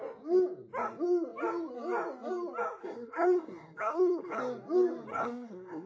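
Bloodhounds and another dog howling and baying together, overlapping calls that rise and fall about twice a second.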